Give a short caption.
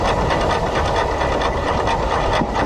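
Steady hiss and rumble of the SECR H class 0-4-4 tank steam locomotive No. 263, heard from a camera fixed to the engine.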